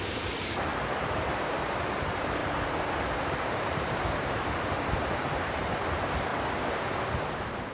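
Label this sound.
stream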